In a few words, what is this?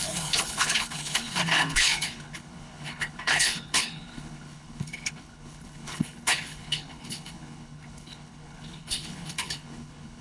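angle grinder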